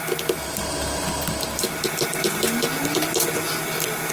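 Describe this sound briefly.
Metal tools scraping and chipping at the broken back glass of an iPhone 8 Plus: a run of irregular small clicks and scrapes over a steady hum.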